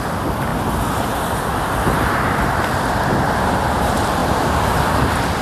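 Steady road traffic noise: an even hum of cars on a busy street.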